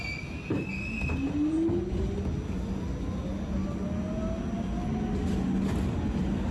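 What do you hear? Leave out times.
R68 subway train accelerating.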